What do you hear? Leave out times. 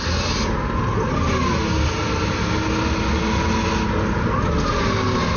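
LPG engine of a 2014 Cat GP40N forklift running, its revs rising and falling as the hydraulic mast is worked, with a whine that glides up and down along with the revs.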